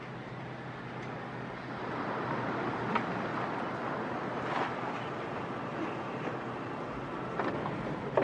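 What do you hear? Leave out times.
A single brief high-pitched beep.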